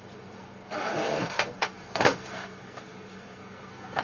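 Painting tools handled at the easel: a short scratchy swish of about half a second, then two sharp knocks, the second the loudest, over a faint steady hum.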